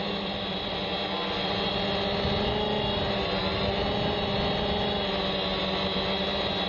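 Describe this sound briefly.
DJI Phantom quadcopter's electric motors and propellers running, picked up by the camera mounted on the drone: a steady, loud multi-tone whine and buzz.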